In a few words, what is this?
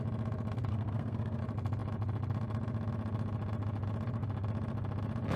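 motorcycle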